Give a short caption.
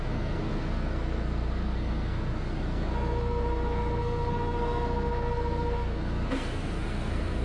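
Chiba Urban Monorail 1000 Series train standing at a platform, its equipment giving a steady hum.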